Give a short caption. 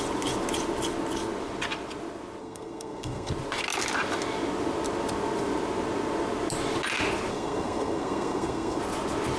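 Metal clinks and clicks of a steel sleeve being handled, slid on and turned on an electric motor's shaft, over a faint steady hum.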